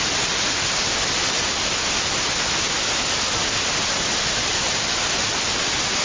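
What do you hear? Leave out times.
Loud, steady static hiss like white noise.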